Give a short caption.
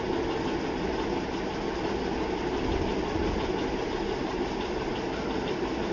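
A steady, even background hum with no distinct events.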